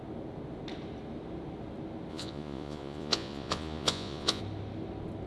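Steady hum of a concrete parking garage, with four sharp clicks or taps in quick succession a little past halfway through.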